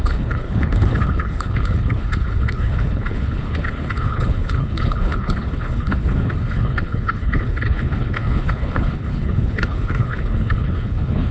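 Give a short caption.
Wind rushing over the microphone of a camera riding on a moving bicycle, with steady rolling noise and scattered light clicks and rattles throughout.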